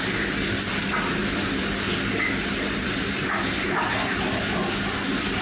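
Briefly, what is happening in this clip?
Aquarium water circulating: a steady trickling and bubbling, typical of a tank filter's return flow, with small splashes throughout and a low steady hum underneath.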